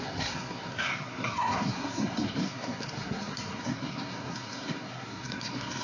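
A Staffordshire bull terrier puppy whimpers about half a second in, a short wavering high whine, over low shuffling and small clicks.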